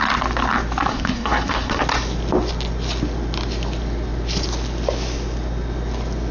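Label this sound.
handling noise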